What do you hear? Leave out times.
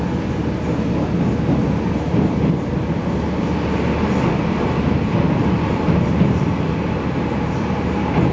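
Steady running noise heard inside a KiHa 40 series diesel railcar under way.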